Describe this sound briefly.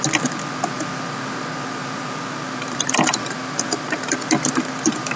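Typing on a Lenovo laptop keyboard.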